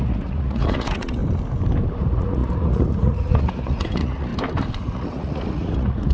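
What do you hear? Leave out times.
Wind buffeting the microphone of a mountain bike ridden down a bumpy dirt trail, with the bike rattling and clicking over the ground.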